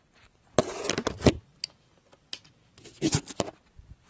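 Handling noise from a phone camera being moved and set down on a desk: two clusters of clicks, knocks and scrapes, about a second in and again about three seconds in.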